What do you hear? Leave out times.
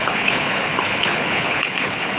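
Knife whittling wood by hand: a run of sharp, irregular snicks and clicks as the blade bites and shaves, over a steady hiss.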